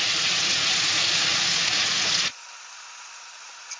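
Shrimp sizzling in butter and garlic in a frying pan, a steady hiss. A little under two and a half seconds in, it drops abruptly to a quieter, thinner sizzle with a faint steady tone.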